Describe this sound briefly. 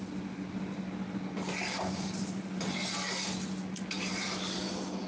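A steel spoon scraping and clinking against a steel kadhai while dry rice flakes are stirred and roasted, in irregular strokes, over a steady low hum.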